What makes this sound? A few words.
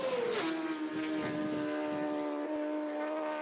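racing motorcycle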